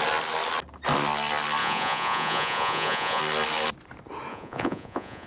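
Cordless electric ratchet spinning out a 10 mm headlight bolt: a short burst, then a steady motor whine of about three seconds that stops about four seconds in, followed by light handling clicks.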